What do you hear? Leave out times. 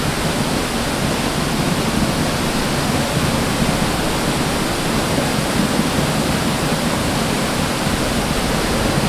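Steady rush of a tall waterfall pouring onto rocks.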